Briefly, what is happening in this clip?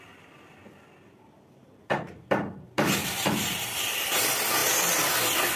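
Handheld electric circular saw cutting wooden window-frame timber in several long bursts with short pauses between cuts.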